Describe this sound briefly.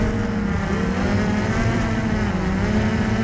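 Blade 350QX quadcopter's four electric motors and propellers humming steadily in flight, the pitch wavering up and down as the motor speeds change.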